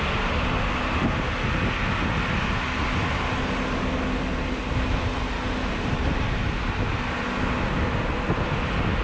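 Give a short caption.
Wind buffeting the microphone over a steady rushing noise, with a faint low hum running through it.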